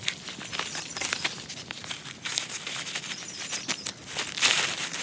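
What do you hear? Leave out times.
Rustling and crinkling from sowing beans by hand: fingers working in loose soil and the sower shifting on the ground cover.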